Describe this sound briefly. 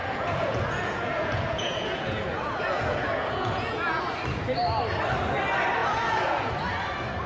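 Gym sounds during a basketball game: a basketball bouncing on the hardwood floor, sneakers squeaking, and players and onlookers calling out, all echoing in the large hall.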